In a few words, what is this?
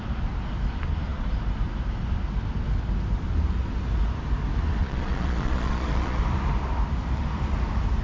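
traffic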